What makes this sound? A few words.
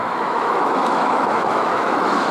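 road traffic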